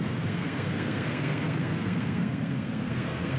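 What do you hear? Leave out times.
A pack of dirt karts with single-cylinder four-stroke clone engines racing, their overlapping engine buzz holding steady.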